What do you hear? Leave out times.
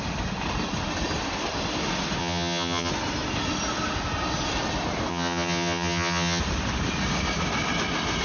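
Freight train cars rolling past close by: a steady rumble of steel wheels on the rails with clickety-clack as the wheels pass over the rail joints.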